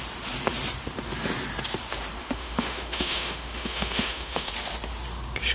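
Footsteps on snow, a person walking at an even pace with short irregular crunches of packed snow underfoot.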